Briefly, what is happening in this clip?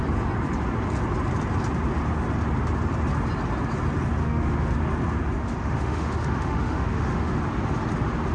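Steady rushing cabin noise of an Airbus A320 airliner in cruise flight, engine and airflow noise, with a low steady hum underneath.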